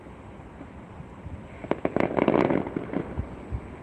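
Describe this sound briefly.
Distant fireworks display.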